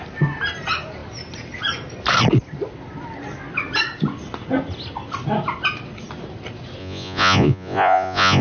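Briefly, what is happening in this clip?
People eating crispy fried pork by hand: several sharp, loud crunches and smacks of biting and tearing the meat. Between them come many short, high-pitched yips and whines from an animal.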